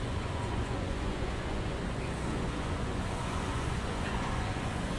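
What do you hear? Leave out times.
Steady street traffic: the engines and tyres of passing vehicles.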